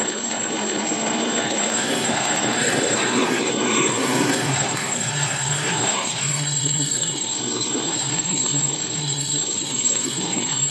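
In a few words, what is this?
quadcopter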